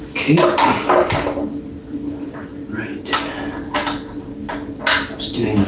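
A handful of light clicks and knocks from objects being handled, the loudest cluster about a second in, over a faint steady electrical hum.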